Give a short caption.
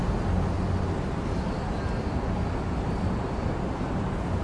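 Steady low rumble of a car on the road with road noise, unchanging throughout.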